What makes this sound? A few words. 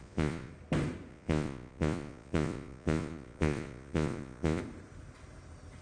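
hammer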